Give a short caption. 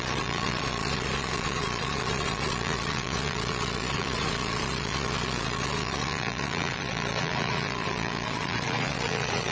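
Mini rice milling machine driven by a small 6.5 hp engine, running steadily under load as it mills paddy into white rice. The engine's hum and the machine's whirring rush hold an even level throughout.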